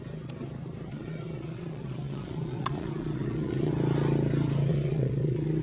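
A motor vehicle engine hum that grows louder, peaking about four seconds in, then eases off slightly as it goes by. A single sharp click comes about two and a half seconds in.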